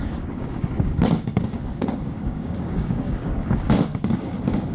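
Fireworks display going off: two sharp, loud shell bursts about a second in and about four seconds in, with smaller bangs between them, over a steady low rumble.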